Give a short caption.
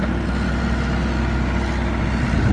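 Engine of a small excavator running with a steady hum.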